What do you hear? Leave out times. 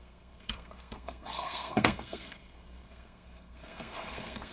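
Knocks, clicks and scraping of a small tube radio being handled and turned over on a workbench.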